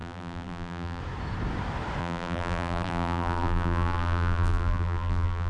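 A car driving past on a road, its engine and tyre noise building over a few seconds and then easing slightly near the end.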